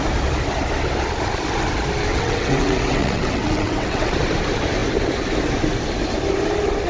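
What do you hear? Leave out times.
Small Atlantic waves breaking and washing up a sandy shore in a steady rush of surf.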